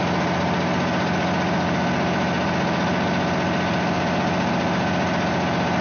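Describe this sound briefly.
Cummins 6B inline-six diesel engine of a 100 kW generator set running steadily at constant speed, a loud even hum with no change in pitch.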